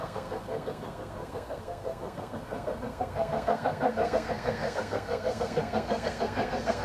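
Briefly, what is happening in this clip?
Narrow-gauge steam locomotive working a train.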